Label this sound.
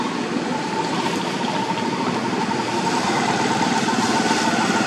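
engine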